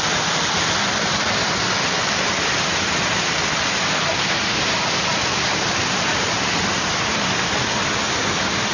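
Waterfall pouring onto rocks close by: a steady, loud rush of falling and splashing water.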